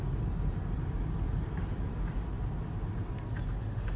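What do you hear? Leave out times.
Freight cars of a Canadian National mixed freight train rolling over a grade crossing, heard from inside a car: a steady low rumble of steel wheels on the rails.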